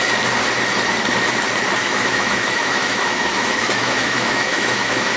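Food processor motor running steadily, its blade grinding chunks of raw liver, salted pork fat, soaked bread and egg into a smooth batter. A steady high whine sits over the churning noise.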